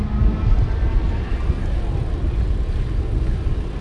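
Wind buffeting the microphone and tyre rumble from a bicycle riding along a paved path, a steady low rumble throughout, with a brief hum near the start.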